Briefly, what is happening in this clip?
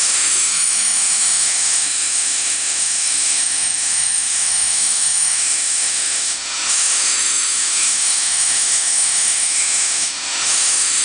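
Small high-speed power tool whining and hissing as it works the edge of a sheet-steel panel.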